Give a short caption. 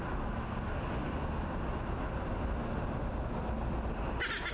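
Steady loud rumble of wind buffeting a camera microphone on a moving bicycle, mixed with road noise.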